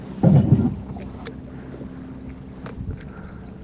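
Kayak paddle working the water: one loud splash about half a second in, then two fainter ones near one and a half and three seconds, over a faint steady low hum.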